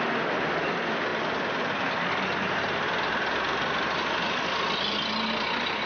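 Street traffic heard close up: the engines of a city bus, a lorry and cars running at a steady din.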